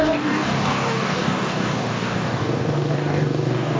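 Busy street ambience: indistinct voices and motor-vehicle traffic, with a steady low engine hum coming in near the end.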